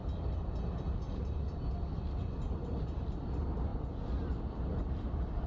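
Diesel locomotives of a CN freight train running steadily as they come onto a bridge: a continuous low rumble, with a brief high-pitched sound near the end.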